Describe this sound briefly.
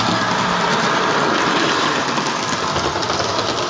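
Hawthorne Village HO-scale model diesel locomotive and car running along the track of a model railway layout: a quiet, steady whir of the small motor and wheels rolling on the rails.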